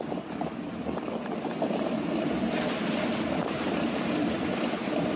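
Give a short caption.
Steady road and wind noise of a bicycle ride.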